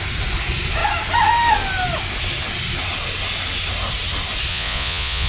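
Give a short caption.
Compressed-air paint spray gun hissing steadily as it sprays.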